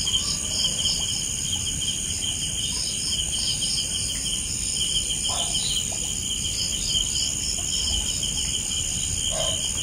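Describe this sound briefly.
Night insect chorus: crickets chirping in fast pulses at a couple of pitches over a steady high-pitched trill.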